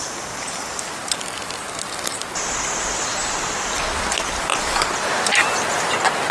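Hot water poured from a camp pot onto oats in enamel bowls, a faint steady hiss. In the second half, metal spoons scrape and clink sharply against the enamel bowls several times as peanut butter and oatmeal are stirred.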